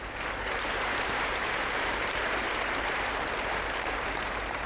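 Audience applauding. The clapping swells in the first seconds, then thins out to scattered single claps near the end.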